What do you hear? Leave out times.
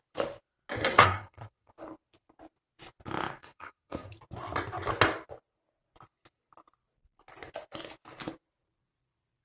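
Tape-wrapped cardboard parcel being worked open by hand.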